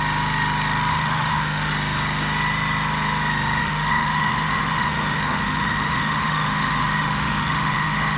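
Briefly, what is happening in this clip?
Kubota TR90 walk-behind tiller's 6.8-horsepower engine running steadily as the tiller rolls along on its wheels.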